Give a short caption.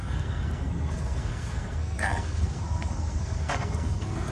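Footsteps on gravel, irregular steps and scuffs, over a steady low rumble.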